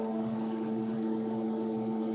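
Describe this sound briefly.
A motor humming steadily at one even pitch.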